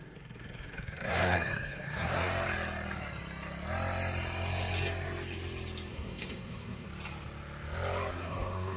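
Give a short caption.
Petrol brush cutter engine running and revving up and down unevenly as it cuts grass.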